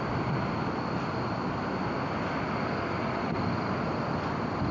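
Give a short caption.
Distant aerial firework shells bursting as short dull thumps.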